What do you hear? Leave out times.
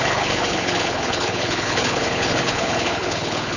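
1976 Rover Prince 19 lawn mower being pull-started cold after long storage: five pulls of the recoil starter, each a short rising whir.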